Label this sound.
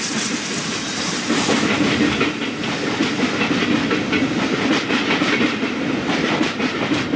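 steam train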